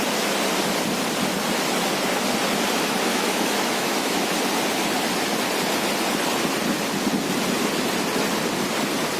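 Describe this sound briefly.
Swollen river rushing in white-water rapids over a submerged path and past stone steps: a steady, loud rush of water.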